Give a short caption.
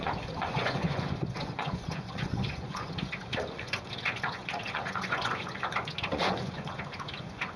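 Water splashing and lapping irregularly against the aluminum hull of a Grumman sailing canoe moving under sail, over a steady low rumble of wind on the microphone.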